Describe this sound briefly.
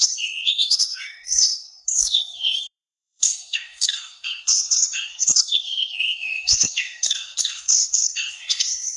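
Male sulingan gunung, a Cyornis blue flycatcher, singing in full voice: a near-continuous run of quick, varied, high whistled phrases that slide up and down.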